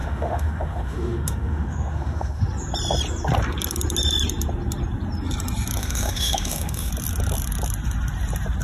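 Small birds chirping around the lake over a steady low rumble, with a quick run of rapid clicks about two and a half to three and a half seconds in as the feeder rod is lifted from its rest.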